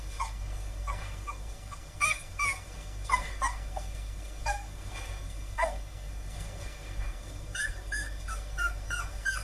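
Labrador Retriever puppy whimpering: a string of short, high cries, each sliding down in pitch, with a quicker run of short cries near the end.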